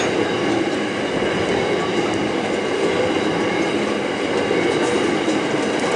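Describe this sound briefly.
Loaded grain hopper wagons rolling past at close range, coasting downgrade.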